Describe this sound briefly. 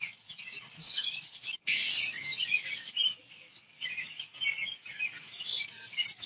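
Small birds chirping and twittering in a busy, high-pitched chorus.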